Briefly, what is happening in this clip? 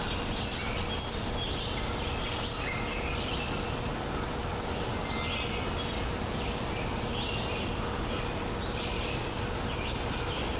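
Small birds chirping busily in many short, varied calls, over a steady background rumble and a faint steady hum.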